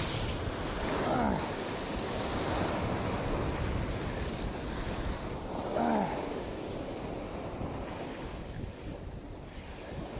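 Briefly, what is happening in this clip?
Sea surf surging and breaking against rocks below, with wind buffeting the microphone.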